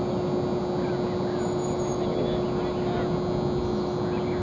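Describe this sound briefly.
Open-air ambience at a baseball game: a steady hum under a dense background wash, with many short faint calls scattered throughout. The calls are either distant voices or birds.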